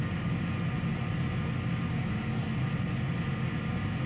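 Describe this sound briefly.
Steady low hum of a running fan or blower motor, with a faint steady whine above it.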